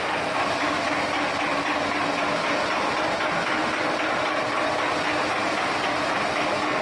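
Banana chips frying production line running: a loud, steady machine din with rapid fine clatter and a steady hum.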